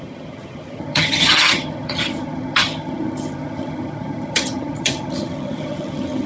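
A metal utensil scraping and clinking against a kazan while stirring frying diced meat and vegetables: a loud scrape about half a second in, then a few sharp clinks.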